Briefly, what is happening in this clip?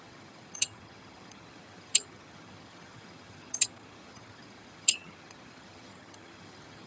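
Computer mouse clicking.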